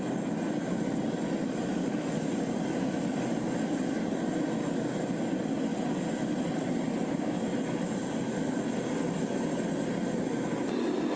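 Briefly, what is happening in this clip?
Hand hammer striking a white-hot stack of scissor-blade steel on an anvil to forge-weld it.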